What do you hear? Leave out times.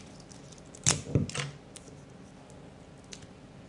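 Handling noise of twisted-pair wires being pulled out of a length of Cat 5 network cable jacket: irregular small clicks and rustling, with about half a dozen louder short scraping bursts as the wires slide out.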